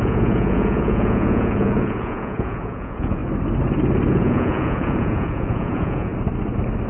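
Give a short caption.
Two-stroke trials motorcycle engine revving on and off the throttle as the bike climbs loose rock.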